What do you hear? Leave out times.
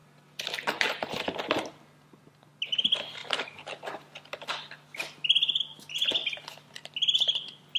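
Ducklings peeping: short high chirps, many times and often in quick runs. Between them come the crunching, splashy noises of ducklings pecking and dabbling in feed and water dishes.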